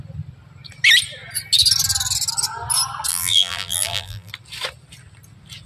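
Young long-tailed macaque squealing and screaming: a run of shrill, high cries starting about a second in and lasting about two and a half seconds, followed by a few short squeaks.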